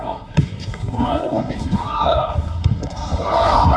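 A football struck once with a sharp thud about half a second in, followed by players shouting calls to each other across the pitch.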